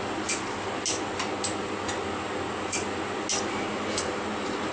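Small, sharp clicks, about nine of them, irregularly spaced, over a steady low hum of bench equipment.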